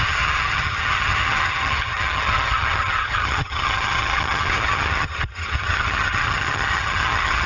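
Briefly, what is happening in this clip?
Onboard sound of a Sodikart RT8 rental kart's four-stroke engine running at speed around a track, its pitch rising and falling as the driver accelerates out of corners and lifts into them.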